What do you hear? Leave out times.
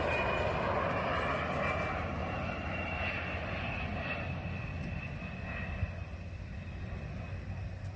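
Boeing KC-135R Stratotanker's four CFM56 (F108) turbofan jet engines in a low flypast.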